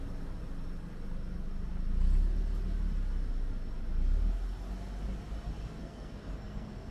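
Low rumble of a passing motor vehicle on a city street, swelling twice, about two and four seconds in.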